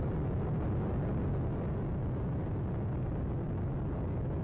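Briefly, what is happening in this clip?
Space Shuttle Atlantis's twin solid rocket boosters and three main engines firing during ascent.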